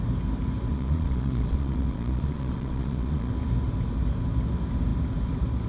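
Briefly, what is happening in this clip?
Steady low hum with background hiss and a faint steady high tone, unchanging throughout; no distinct handling sounds stand out.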